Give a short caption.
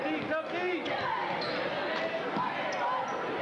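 A basketball being dribbled on a hardwood gym floor during live play, over the steady chatter and shouts of crowd and players filling the gym.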